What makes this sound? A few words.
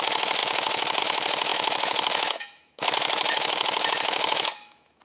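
airsoft gun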